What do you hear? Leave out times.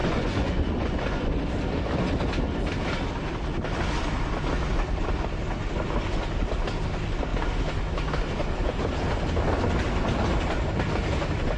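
Passenger train running on the line: a steady rumble with wheels clicking over the rail joints.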